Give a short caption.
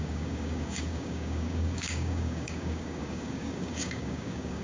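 Small plastic toy charm and its metal strap fitting handled between fingers: irregular light clicks and taps.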